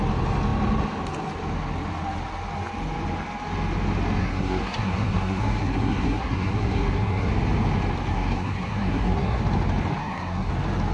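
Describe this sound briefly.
A New Holland 3630 three-cylinder diesel tractor runs steadily under load while driving a PTO straw reaper through wheat stubble. The reaper adds a whining tone above the engine.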